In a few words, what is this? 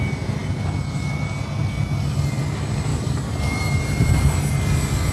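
RC airplane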